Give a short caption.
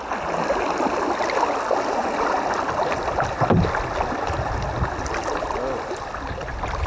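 Kayak paddling on a river.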